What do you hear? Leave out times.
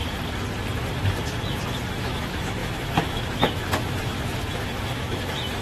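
Soft, steady rain with scattered sharp drips.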